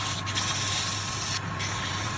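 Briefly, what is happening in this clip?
Wood lathe's motor humming steadily while sandpaper is held against the spinning wooden spindle.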